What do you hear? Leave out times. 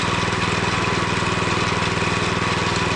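A 301cc single-cylinder OHV Honda GX-clone engine on a DR stump grinder runs steadily on its first run after a carburetor replacement. It is burning off the fuel that had flooded its crankcase.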